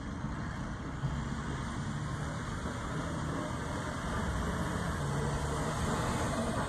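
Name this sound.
dump truck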